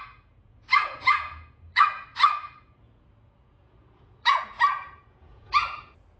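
Puppy barking in short, sharp, high-pitched barks, mostly in quick pairs: nine barks, with a pause of about two seconds before the last three.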